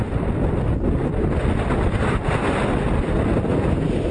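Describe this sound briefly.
Strong mountain wind blasting over a GoPro's microphone, a loud steady rush of noise.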